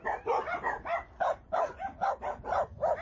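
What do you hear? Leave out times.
Many dogs barking at once in shelter kennel runs, in a rapid, continuous, overlapping chorus.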